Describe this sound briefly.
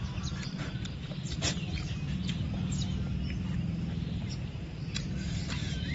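Birds chirping in short, scattered calls over a steady low rumble and a steady high whine.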